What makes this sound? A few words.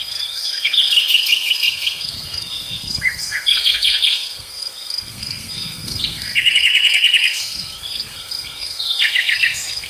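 nightingale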